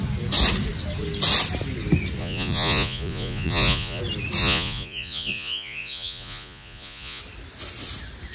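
Straw broom sweeping brick steps: rhythmic swishes at about one stroke a second, stopping about four and a half seconds in. Then a few faint bird chirps.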